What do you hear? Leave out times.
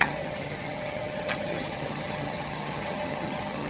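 A heavy truck's diesel engine idling steadily.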